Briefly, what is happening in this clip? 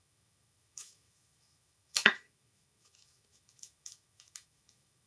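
A trading card and a rigid plastic top loader handled by a gloved hand.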